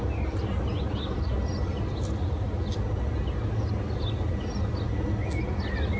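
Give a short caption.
Small birds chirping on and off over a steady low rumble, with a faint thin high whine running through most of it.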